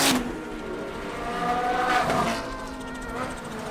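Sports cars passing at speed on a racetrack: a close, loud rush right at the start, then an engine note that rises and falls as a car goes by about two seconds in.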